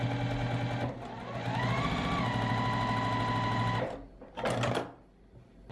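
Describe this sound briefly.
Juki sewing machine stitching a straight seam along a folded fabric edge.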